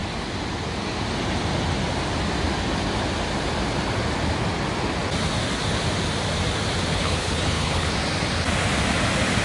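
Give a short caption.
Rushing water of a fast river and a broad waterfall spilling over a weir: a steady, loud hiss that grows louder as the waterfall comes close. Its tone changes abruptly several times.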